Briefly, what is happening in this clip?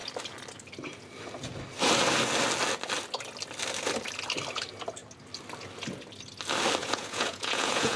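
Engine coolant gushing out of the disconnected lower radiator hose and splashing down onto the floor and into a drip tray.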